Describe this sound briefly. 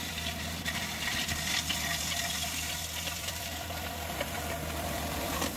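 Cat 299D2 compact track loader's diesel engine running steadily under load while it works a power rake attachment over a gravel driveway, with a whine that wavers in pitch over the low engine drone.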